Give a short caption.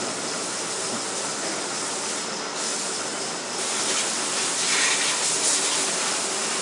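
Factory-floor machinery running with a steady hum.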